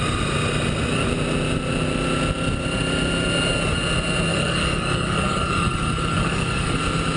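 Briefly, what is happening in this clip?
Motorcycle engine running at road speed under a steady rush of wind and road noise.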